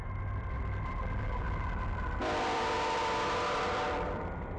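Diesel locomotive air horn sounding a chord of several tones, faint at first, then a long loud blast from about halfway through. Under it runs the heavy rumble of a freight train rolling past.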